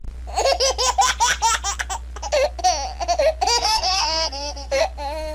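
A person laughing hard and high-pitched: a quick run of short laughs, then longer wavering squeals of laughter.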